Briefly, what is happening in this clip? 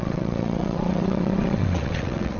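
Diesel locomotive running at a low, steady engine note as it creeps along at about 10 km/h hauling a few old freight wagons, with a few light knocks.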